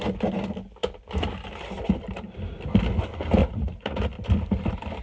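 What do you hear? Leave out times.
Toy packaging being pulled apart by hand: cardboard and clear plastic rustling, scraping and knocking irregularly.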